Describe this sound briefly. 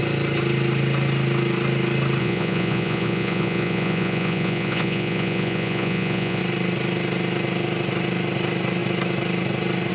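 Motorcycle engine idling steadily in first gear, turning the rear wheel and drive chain.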